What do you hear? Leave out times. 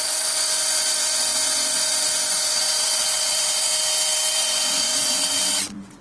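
Cordless variable-speed drill spinning a foam buffing pad against a faded plastic headlight lens, working in an abrasive polishing compound.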